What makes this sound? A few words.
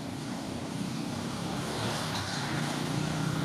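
road traffic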